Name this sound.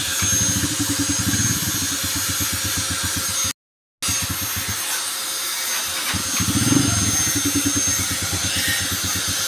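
power tool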